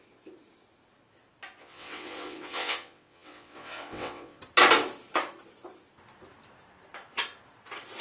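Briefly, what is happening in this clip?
Sheet-steel firewall panels clanking and knocking as they are handled.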